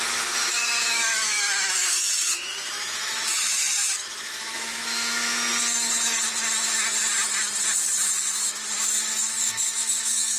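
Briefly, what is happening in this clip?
Rotary tool with a small cut-off disc running at high speed and cutting a strip of hacksaw blade to length.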